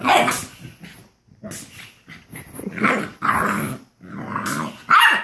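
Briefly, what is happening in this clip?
Pit bull puppy growling and barking in play, in a string of short bursts with brief pauses between them.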